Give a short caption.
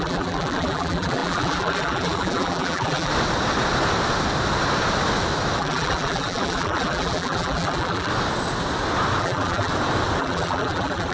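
Air rushing over the onboard camera of an RC glider as it is launched and climbs on a towline: loud, steady wind noise that comes up abruptly at the launch.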